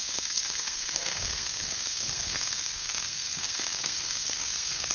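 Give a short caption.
Food sizzling and frying on a portable tabletop grill: a steady hiss with a few light clicks.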